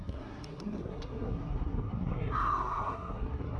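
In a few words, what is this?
wind and boat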